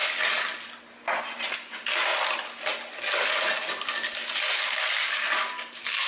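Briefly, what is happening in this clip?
Dry matzo sheets snapping and crunching as they are broken by hand into small pieces, the fragments rattling into a glass bowl. The crackling comes in repeated bursts.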